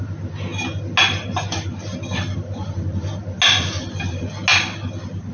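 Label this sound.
steel bowl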